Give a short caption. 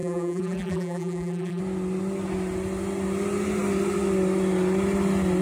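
Heavily modified Suzuki Samurai's engine held at high revs under load, a steady drone with a slight waver.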